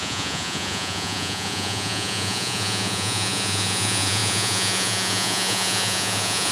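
Turbocharged diesel tractor engine running steadily at the pull, with a high turbo whistle that slowly climbs in pitch and drops away near the end.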